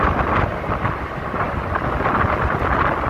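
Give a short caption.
Wind rushing and buffeting over a microphone in the open bed of a moving pickup, over a low road rumble from the truck driving at speed.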